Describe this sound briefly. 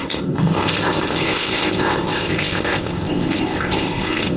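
Wooden spoon stirring a thin, buttery sauce in a stainless steel pot, the liquid swishing quietly.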